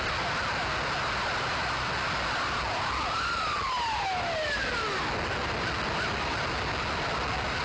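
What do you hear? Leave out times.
Emergency vehicle sirens over a loud, steady rushing noise.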